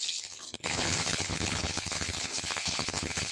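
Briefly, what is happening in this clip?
Tempering sizzling and crackling in hot oil in a kadai: dried red chillies, seeds and curry leaves frying as a metal ladle stirs them.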